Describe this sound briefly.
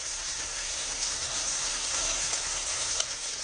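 Onion-and-spice masala paste sizzling in oil in a non-stick wok as it is sautéed down, with a silicone spatula stirring through it; a steady sizzle with a few faint ticks.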